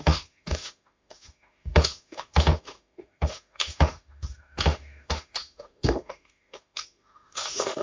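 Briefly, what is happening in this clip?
A person chewing and crunching mouthfuls of food close to the microphone, with many short mouth clicks and smacks coming in clusters.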